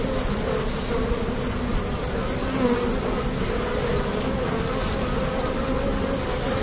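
Honeybees humming faintly around an opened hive frame, a steady low drone. A high, even chirp repeats about four times a second through it.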